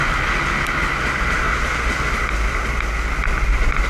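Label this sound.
dirt bike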